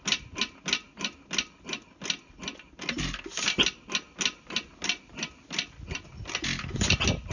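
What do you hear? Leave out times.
1922 3 hp Bates & Edmonds Bull Dog hit-and-miss stationary engine running: a fast, even clicking clatter.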